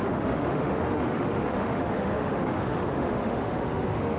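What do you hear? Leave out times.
Steady rush of ocean surf breaking on coastal rocks.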